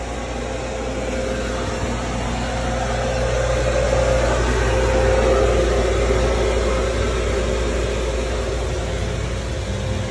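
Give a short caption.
Koi pond filtration system running: a steady mechanical hum with water churning through the aerated moving bed biological filter.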